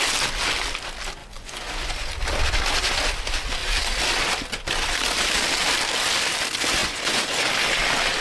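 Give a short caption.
Baking paper and aluminium foil crinkling and rustling as they are pulled back by hand from a roasted whole lamb, in bouts with short pauses and a few sharp crackles.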